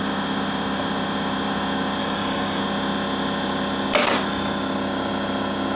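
Pneumatic micro pin nailer firing a pin into small trim moulding: one sharp double crack about three and a half seconds in, after a faint click at the start, over a faint steady hum.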